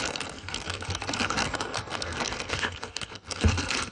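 Clear plastic bag crinkling as it is handled and turned over, with a couple of dull knocks near the end as it bumps the cardboard box.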